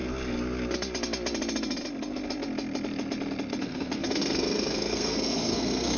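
Kawasaki KX100's single-cylinder two-stroke engine running as the dirt bike is ridden. It goes from a steady note to a rapid popping of about ten pulses a second for a few seconds, then picks up to a steady higher note near the end.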